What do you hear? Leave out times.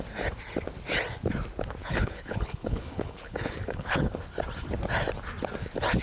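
Running footsteps on asphalt in a quick steady beat.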